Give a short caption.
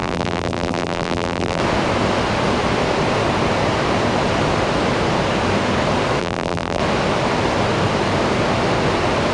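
A steady, even hiss of room noise with no other sound.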